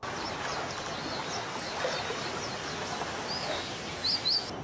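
Small birds chirping over a steady outdoor hiss, with two brighter chirps close together near the end.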